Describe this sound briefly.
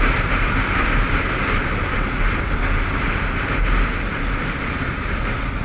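Honda CBF500 motorcycle ridden at town speed, heard from a helmet camera: a steady rush of wind over the microphone over the engine's low rumble.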